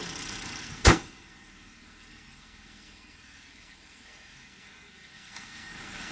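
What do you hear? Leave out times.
Perodua Bezza's 1.3-litre four-cylinder petrol engine idling steadily.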